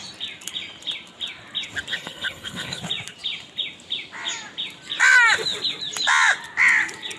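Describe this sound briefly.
House crows cawing.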